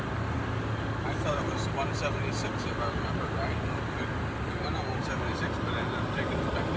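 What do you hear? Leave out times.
Car cabin noise while driving at highway speed: a steady drone of engine and tyres on the road, heard from inside the car.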